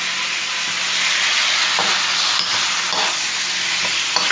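Chicken pieces sizzling steadily in a pan, with a metal spoon clicking and scraping against the pan as it stirs, a handful of sharp clicks from about two seconds in.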